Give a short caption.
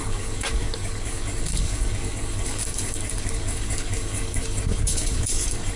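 A few light clicks and knocks of small model-kit parts being handled and set down on a tabletop.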